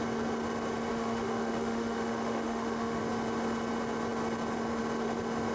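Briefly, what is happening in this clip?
Cessna 185's piston engine and propeller in flight, a loud, steady drone that holds one pitch with a strong low hum and its overtones.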